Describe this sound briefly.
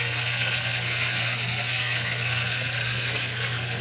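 Battery-powered toy train's small motor running steadily.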